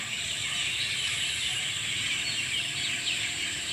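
Many small birds chirping at once in a dense, continuous chorus over steady outdoor background noise.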